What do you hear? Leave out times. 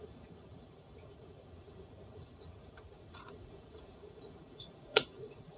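Light scattered clicks and taps of a hand screwdriver and small wood screws against a metal hinge as the hinge is screwed onto a board.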